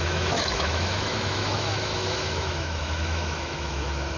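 An off-road 4×4 vehicle's engine running steadily with a low hum, its pitch wavering slightly. There is one sharp knock about half a second in.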